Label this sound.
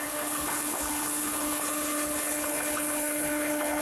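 spray gun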